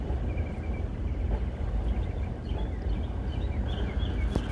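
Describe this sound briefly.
Small birds chirping in short repeated notes over a steady low rumble.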